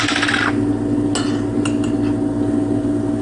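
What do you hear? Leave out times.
A metal teaspoon clinking against a small glass jar and its lid.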